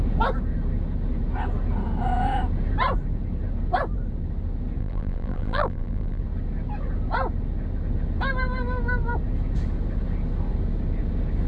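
Pit bull puppy yipping: about six short yips, each falling in pitch, a second or two apart, with a brief whimper among them and a longer held whine about eight and a half seconds in. Under it runs a steady low rumble from the idling truck.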